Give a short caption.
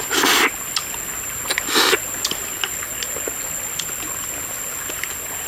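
Eating boiled snails and crabs by hand: many sharp clicks and cracks of shell as the meat is picked out.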